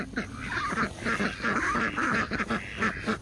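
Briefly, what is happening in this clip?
A flock of ducks quacking, many short calls in quick runs.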